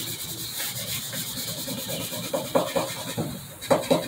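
A small folded pad rubbing walnut oil into a sanded spot on a wooden tabletop: quick, even back-and-forth scrubbing strokes. About three to four seconds in come a few louder clicks and crackles.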